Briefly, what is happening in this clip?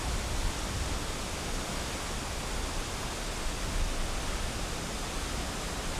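Steady rushing noise of a tall waterfall plunging into its pool, with a deep rumble underneath.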